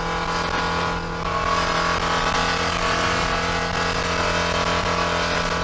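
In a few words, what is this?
race car engine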